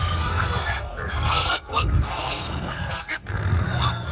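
A group of pigs grunting and oinking, with short high squeaky calls mixed in.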